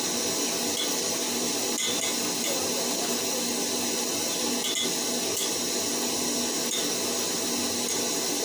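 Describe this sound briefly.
A wire whisk stirring porridge in a metal pot, with sharp clicks now and then as it knocks against the pot, over a steady low background noise.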